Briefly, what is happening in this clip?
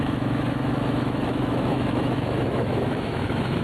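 Quad bike (ATV) engines running and revving.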